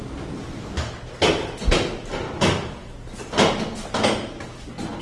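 Footsteps of several people on a hard hallway floor: a string of sharp, uneven steps, one every half second to a second.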